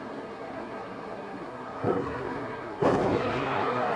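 A gymnast's tumbling pass on a sprung floor exercise mat: two heavy thuds about a second apart, the second, from the landing, the louder. The background stays louder after the landing.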